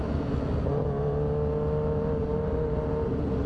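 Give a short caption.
Kawasaki Ninja H2's supercharged inline-four engine running at a steady cruise with wind rush.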